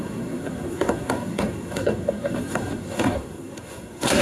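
Plastic knocks and clicks of a toner cartridge being slid into a Samsung colour laser printer's cartridge bay, ending in one loud clunk about four seconds in as it is pushed home.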